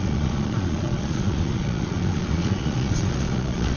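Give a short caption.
Steady low background rumble, like distant road traffic.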